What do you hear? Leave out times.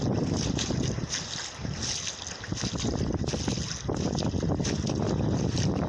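Strong, gusty wind buffeting the phone's microphone, surging and falling.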